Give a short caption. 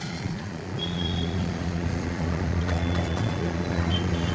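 Steady low rumble of street traffic noise, with a few brief thin high tones over it.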